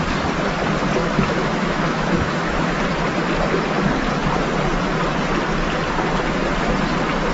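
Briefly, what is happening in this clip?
Steady rushing outdoor background noise with a few faint clicks.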